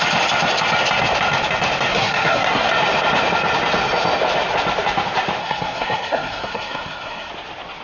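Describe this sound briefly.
Bulleid Battle of Britain class three-cylinder steam locomotive working hard uphill with five coaches: its exhaust beats grow louder as it approaches and passes.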